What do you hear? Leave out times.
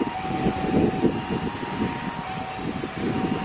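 Jet airliner's engines running on the runway, a steady distant whine, under gusty wind buffeting the microphone with an uneven low rumble.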